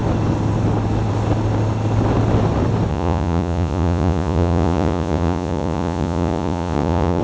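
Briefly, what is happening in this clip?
Motorcycle riding on a wet road: a steady rush of wind over the microphone, with the engine's low hum running underneath for much of the time.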